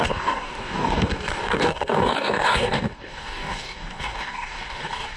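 Shallow seawater splashing and sloshing around a small outrigger boat. A run of sharp splashes and knocks fills the first three seconds, then it settles into a steadier wash of water.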